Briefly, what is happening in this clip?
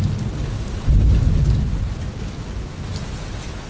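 Steady rain with thunder.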